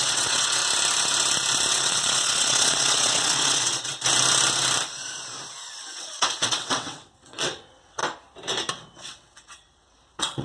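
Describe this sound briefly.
Corded electric impact wrench hammering a nut down a bolt to draw a dimple die through a hole in a steel strap.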